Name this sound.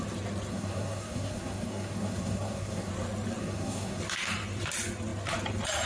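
spoon stirring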